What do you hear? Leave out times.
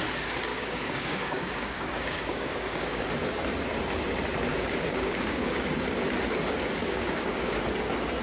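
Märklin model trains running on the layout's track: a steady rolling rattle of wheels on rails, with faint ticks now and then.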